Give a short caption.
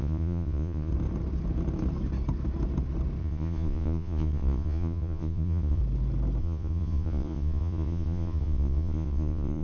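ATV engine running at low speed over a rocky trail, a steady drone with a deep rumble underneath.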